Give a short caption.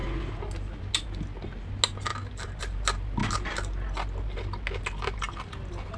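A person chewing and crunching fried fish eaten by hand, with scattered sharp clicks and crackles as the crisp skin and small bones are bitten and picked apart.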